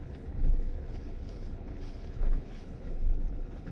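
Low rumble of a car driving, heard from inside the cabin, with wind buffeting the microphone in three louder swells.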